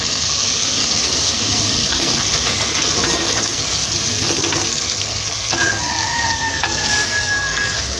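Masala sizzling in a clay pot as cubed raw potatoes are tipped in and stirred with a wooden spoon, with a few light knocks. About five and a half seconds in, a rooster crows: one long call of about two seconds.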